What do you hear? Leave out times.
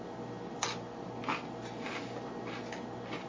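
Eating sounds: scattered light clicks of a metal spoon against a plastic food tray and teeth while chewing.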